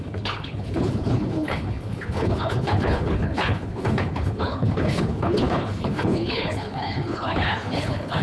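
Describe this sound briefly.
Wooden knocks and thumps from a slatted-floor wooden pen as a man climbs in and grabs a sheep, scattered sharp impacts throughout.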